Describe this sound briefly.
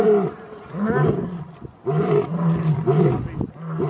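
Male lion roaring: two long roars that rise and fall in pitch.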